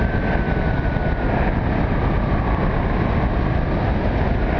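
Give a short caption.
Electric motor and propeller of a HobbyKing Bixler RC plane whining steadily, heard from a camera on the plane's nose over a constant rush of wind.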